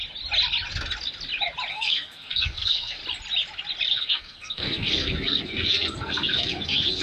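A dense chorus of many small birds chirping, short overlapping calls with no pause. A low rumbling noise joins about four and a half seconds in.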